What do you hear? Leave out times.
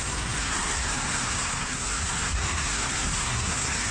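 Heavy rain pelting the open sea surface: a steady, dense hiss of countless drops hitting the water, with a low rumble underneath.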